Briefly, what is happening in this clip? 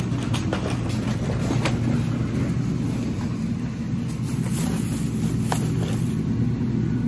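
A vehicle engine running steadily while backing into the garage, with a few light clanks and rattles.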